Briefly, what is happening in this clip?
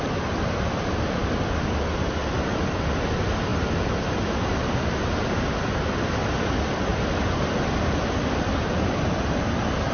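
Athabasca Falls: the Athabasca River plunging into its narrow rock gorge, a loud, steady rush of falling and churning water.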